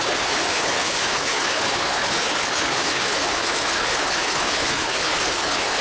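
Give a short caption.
River Nile water flowing and rushing, a steady, unbroken rush of water that does not change.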